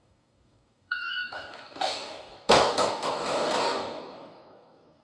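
Shot-timer beep about a second in, then pistol shots: one about a second after the beep, then a fast string of shots about a quarter second apart, with a long echo in the concrete range bay.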